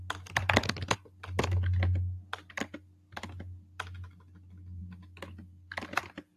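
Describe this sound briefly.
Typing on a computer keyboard: quick runs of key clicks in bursts.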